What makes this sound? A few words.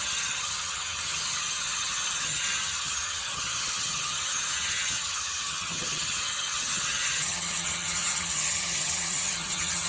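sanding disc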